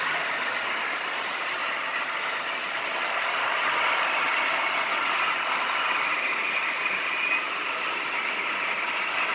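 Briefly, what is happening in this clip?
Märklin HO model trains running around the layout.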